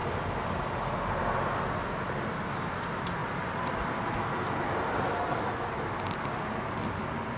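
Steady outdoor background noise of distant road traffic, with a few faint clicks in the middle and near the end.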